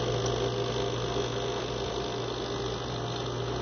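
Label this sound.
electrical hum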